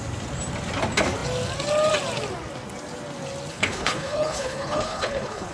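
Yale forklift driving, its motor whine slowly rising and falling in pitch over a low steady hum, with three sharp clicks or knocks.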